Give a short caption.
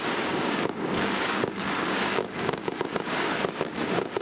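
Fireworks display: aerial shells bursting in a rapid, unbroken stream of bangs and crackle, with no pause between them.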